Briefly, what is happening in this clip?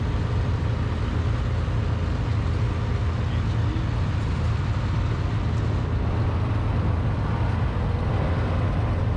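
Engine of a slow-moving small utility vehicle running steadily as it drives across grass, a constant low rumble.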